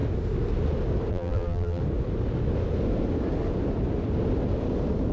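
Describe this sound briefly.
Wind buffeting the microphone of a camera carried by a downhill skier, over the steady rush and scrape of skis on packed, groomed snow that swells and fades with each turn.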